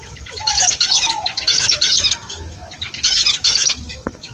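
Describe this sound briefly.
Aviary birds.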